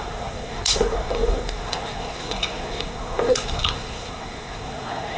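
Knife tip prying apart the plastic shell of a wireless-earbud charging case: a sharp plastic click about a second in, then a few smaller clicks and scrapes about three and a half seconds in.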